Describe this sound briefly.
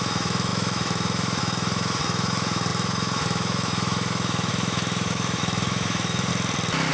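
A small engine running steadily at a constant speed without pause, the kind of power unit that drives the hydraulic pump of a conductor compression press.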